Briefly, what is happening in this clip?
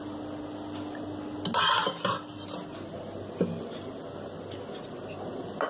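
A spoon clinking and scraping against a steel cooking pot and a china plate as curry is served out, in a few separate knocks.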